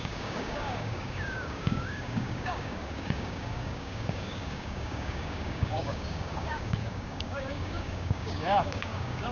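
Beach volleyball game: sharp thumps of the ball being struck every second or so, with distant voices calling over a steady low rumble.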